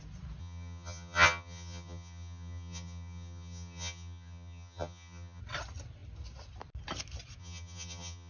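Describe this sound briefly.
Knife cutting hands of green bananas off the bunch's fleshy stalk.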